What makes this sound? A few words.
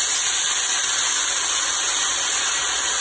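frying vegetables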